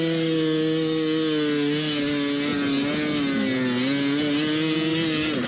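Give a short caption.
Dirt bike engine running at high revs, its pitch wavering slightly as the throttle is worked.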